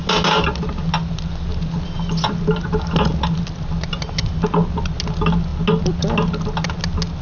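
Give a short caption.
A donkey walking on wet pavement while pulling a cart: irregular clopping and clicking from its hooves and the harness and cart, over a steady low hum.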